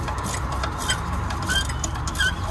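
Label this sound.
car engine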